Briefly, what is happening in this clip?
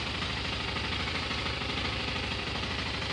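BMW F 650 GS Dakar's single-cylinder engine idling steadily, with no revving.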